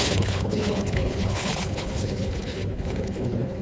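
A steady low hum with faint rustling handling noise.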